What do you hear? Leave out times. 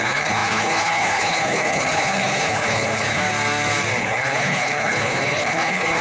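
Chainsaw running, its engine pitch rising and falling repeatedly as it is revved through cuts.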